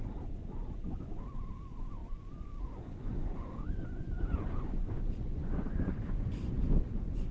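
Wind buffeting the camera microphone in flight under a paraglider, a steady low rumble. A wavering high tone sounds twice in the middle, and a short thump comes near the end.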